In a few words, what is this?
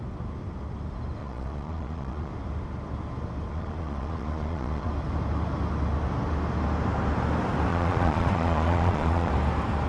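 car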